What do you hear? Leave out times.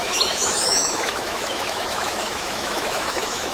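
Steady running water with birds chirping over it, many short high calls through most of the stretch.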